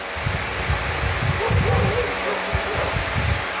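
Pause in speech: low, irregular rumbling on the microphone, with a faint voice briefly about halfway through.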